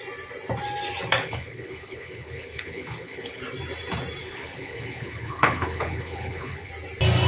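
Wooden spatula stirring a thick chicken curry in a metal pot, with scrapes and knocks against the pot, the sharpest about one and a half seconds in and again near six seconds. Near the end it cuts suddenly to a louder steady hiss of the curry boiling hard.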